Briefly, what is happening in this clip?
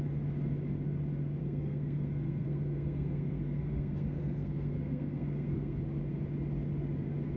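Cabin noise of a Boeing 737-800 taxiing, heard from a window seat over the wing: its CFM56-7B engines at idle give a steady hum with a low drone.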